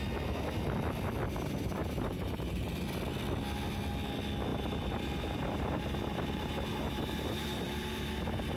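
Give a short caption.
Romet Ogar 205 moped's single-cylinder two-stroke engine running steadily under way, with wind rushing over the microphone.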